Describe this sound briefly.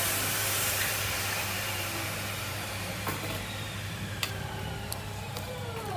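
Hiss of a pot of mango slices simmering in liquid, slowly fading, with a few sharp clicks of metal tongs against the pot as the slices are turned.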